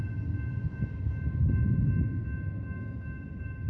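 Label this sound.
freight train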